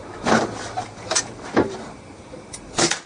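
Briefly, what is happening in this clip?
A few short clicks and knocks of an air rifle being handled.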